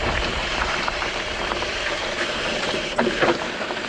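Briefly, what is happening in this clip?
Mountain bike rolling fast downhill over loose volcanic gravel and rock, with wind rushing over the GoPro microphone: a constant rumble and hiss with many small clicks and rattles from the tyres and bike.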